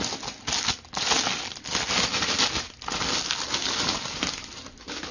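Clear plastic bag crinkling and rustling as hands pull it open and off a cardboard box, in irregular crackles with a short lull about three seconds in.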